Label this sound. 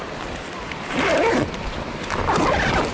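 tent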